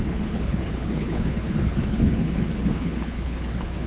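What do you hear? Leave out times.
Steady hiss of rain.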